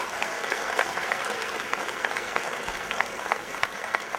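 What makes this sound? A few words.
applause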